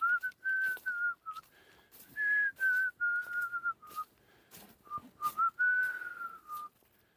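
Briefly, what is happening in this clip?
A person whistling a tune, in several phrases broken by short pauses, over scattered light clicks and knocks.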